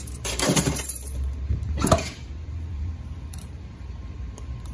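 4L80E transmission clutch plates and other metal parts clinking and scraping as they are handled and seated in the transmission case, with two sharper metal knocks, one just under a second in and one about two seconds in.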